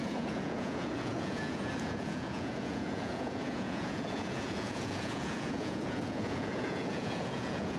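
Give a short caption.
Eastbound BNSF double-stack intermodal train led by a GE ES44DC locomotive, sounding its air horn in long blasts as it nears the grade crossing.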